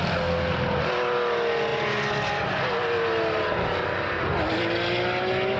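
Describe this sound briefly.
1987 Jaguar XJR-8 Group C car's V12 engine going past at speed and pulling away through a corner.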